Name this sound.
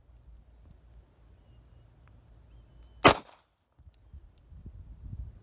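pistol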